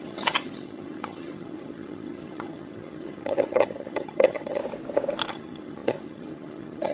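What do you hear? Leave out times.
Budgerigars preening.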